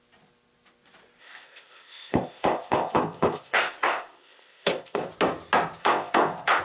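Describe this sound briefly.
Mallet tapping a cherry breadboard end onto the long tenon of a tabletop, seating the joint. A few scattered knocks come first.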